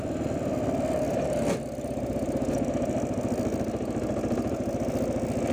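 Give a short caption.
Motorcycle engine running steadily with an even, fast beat while the bike is ridden slowly.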